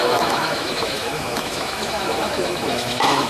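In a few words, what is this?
tennis racket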